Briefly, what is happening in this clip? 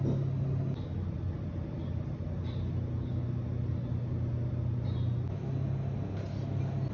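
Steady low machine hum of a commercial kitchen's running equipment.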